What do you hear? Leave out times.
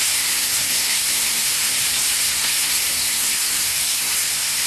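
Toman fish steaks frying in hot oil in a cast iron skillet.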